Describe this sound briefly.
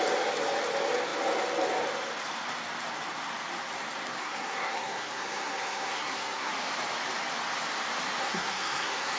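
O scale model freight train running on three-rail track behind a steam-type locomotive.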